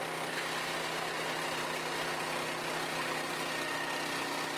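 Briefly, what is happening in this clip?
Woodland Mills HM130 Max portable bandsaw sawmill's gasoline engine running steadily, freshly started, as the saw head is brought up for the first cut.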